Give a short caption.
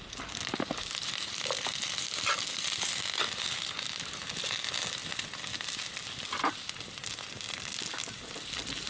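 Sliced onions and garlic sizzling in a pan over a wood campfire.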